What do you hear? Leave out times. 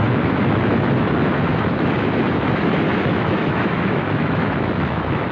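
Yamaha RX-King two-stroke motorcycle being ridden at speed: a steady rush of wind on the microphone mixed with engine and road noise.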